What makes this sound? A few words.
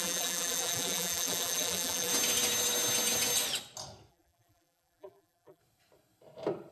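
cordless drill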